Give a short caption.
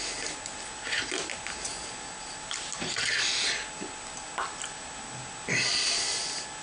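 Short breath puffs and small mouth noises from a person signing, about four in all, with a few sharp clicks of hands touching and soft rustling of clothing.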